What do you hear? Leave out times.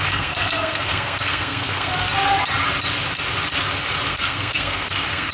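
Beef and Tonkin jasmine flowers sizzling over high heat in a stainless steel pot while wooden chopsticks toss them, clicking and scraping against the metal sides. The taps come in runs.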